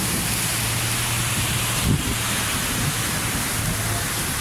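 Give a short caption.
Cars and trucks driving through floodwater, their wheels pushing up waves in a steady rushing wash over rain and running engines.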